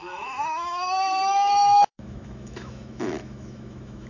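Toddler crying: one long wail that climbs in pitch and grows louder, then cuts off abruptly about two seconds in. After that, a steady low hum with a short rustle.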